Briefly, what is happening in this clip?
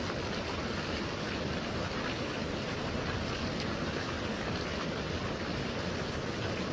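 Gentle rain falling steadily, an even hiss with no changes or separate drops standing out.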